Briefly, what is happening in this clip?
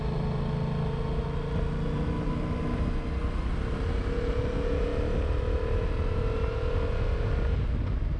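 Motorcycle engine pulling uphill under heavy wind buffeting on the microphone.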